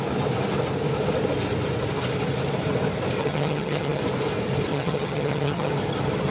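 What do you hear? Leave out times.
Mahindra Yuvo tractor's diesel engine running steadily under load as it hauls a heavily loaded trailer.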